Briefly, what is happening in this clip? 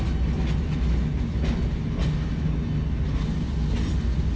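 Pioneer Valley Railroad train rolling slowly along street-running track, heard from the caboose platform: a steady low rumble of wheels on rail with scattered clicks.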